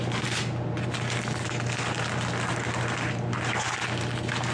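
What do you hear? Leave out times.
Strips of clear plastic diamond-painting drill bags crinkling in repeated bursts as they are unfolded and laid out by hand.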